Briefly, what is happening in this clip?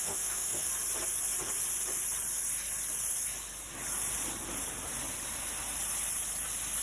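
High-pressure washer wand spraying water onto brick steps: a loud, steady hiss of the jet on the masonry.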